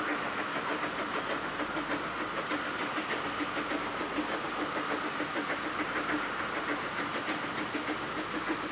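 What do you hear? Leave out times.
A narrow-gauge Kerr Stuart 0-4-2 saddle-tank steam locomotive working a train uphill, its quick, steady exhaust beats mixed with the clatter of wheels and carriages on the track.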